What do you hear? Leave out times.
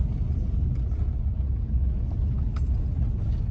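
Car driving, heard from inside the cabin: a steady low rumble of engine and tyre noise.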